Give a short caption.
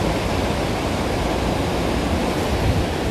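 River water flowing steadily over a shallow, stony bed, an even rushing noise.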